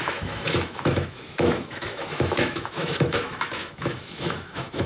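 Hands pressing and kneading cookie dough in a plastic mixing bowl: irregular soft thumps and knocks, the loudest about one and a half seconds in.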